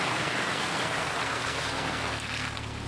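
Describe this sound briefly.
Steady, loud rushing water, an even wash of noise.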